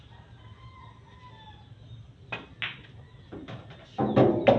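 A pool shot: two sharp clicks of the cue and billiard balls striking, a little over halfway through. Then a loud animal call near the end, the loudest sound here.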